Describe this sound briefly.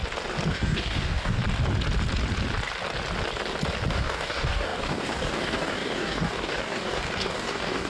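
Heavy downpour of rain, with a steady hiss of drops, overlaid by irregular low thumps and rumbles.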